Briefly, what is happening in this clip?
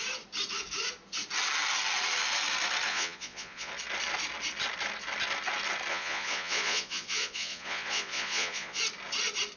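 Drive motor and gears of a small electric RC car, its body removed, running in spurts: it whirs loudly, cuts out briefly several times and starts up again as it is driven back and forth.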